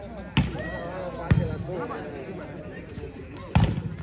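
Volleyball struck by hand three times in a rally, sharp slaps: two in the first second and a half, then the loudest, a spike at the net, near the end. Players and onlookers shout between the hits.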